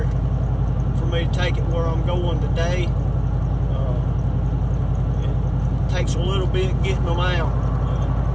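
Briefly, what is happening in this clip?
Steady road and engine drone inside a truck's cabin while driving on the highway, with a voice talking over it.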